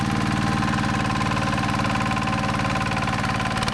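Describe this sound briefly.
Two-wheel hand tractor's single-cylinder diesel engine running steadily under load, pulling cage wheels through paddy mud.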